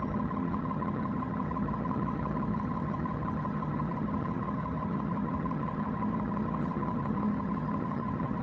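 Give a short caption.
Cummins ISL9 inline-six diesel engine of a 2011 NABI 40-SFW transit bus, heard from on board, running steadily at an unchanging pitch with the HVAC switched off. A few faint ticks come and go.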